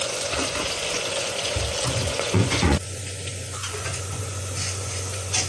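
Sliced onions and garlic sizzling as they fry in hot mustard oil in an open pressure cooker, with a spatula stirring and knocking against the pot a couple of times about two and a half seconds in. A steady low hum joins the sizzle in the second half.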